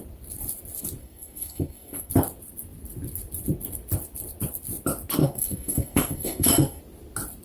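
Fork mashing cooked sweet potato in a glass bowl: irregular soft taps and squishes of the fork against the glass, coming faster from about five seconds in, the loudest a little before the end.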